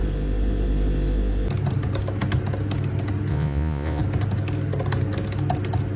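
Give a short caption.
Typing on a MacBook laptop keyboard.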